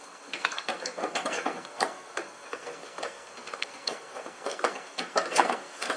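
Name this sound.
ratchet wrench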